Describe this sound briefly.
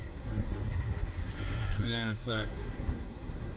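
Wind buffeting a small action-camera microphone as a steady low rumble.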